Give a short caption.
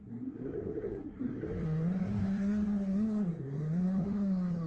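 Motors and propellers of an iFlight Nazgul Evoque F5 5-inch FPV quadcopter whining in flight, the pitch rising and falling with the throttle through flips and dives.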